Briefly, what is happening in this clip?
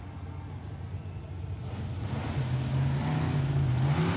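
Monster truck engine revving hard in repeated throttle bursts, the pitch sweeping up on each.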